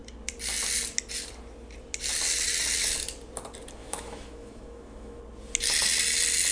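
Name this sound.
RC toy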